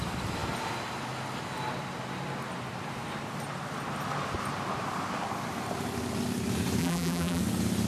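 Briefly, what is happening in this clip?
City street traffic.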